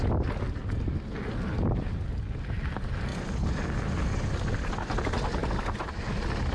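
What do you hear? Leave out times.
Wind buffeting a bike-mounted action camera's microphone while a mountain bike rolls down a dirt and leaf-covered trail, with tyre noise and a few sharp knocks from the bike over bumps.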